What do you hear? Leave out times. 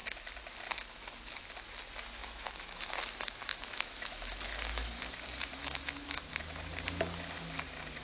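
Lop-eared rabbits chewing and tearing crisp savoy cabbage leaves: a fast, uneven run of small crunching clicks.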